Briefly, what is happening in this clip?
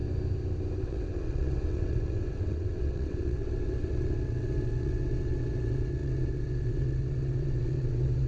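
Mariner FourStroke outboard motor on a test run.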